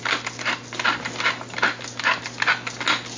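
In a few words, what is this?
pepper mill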